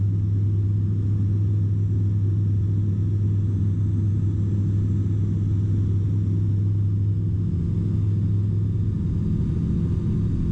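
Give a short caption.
Dynamic WT9 light aircraft's propeller engine heard from inside the cockpit, running steadily at climb power.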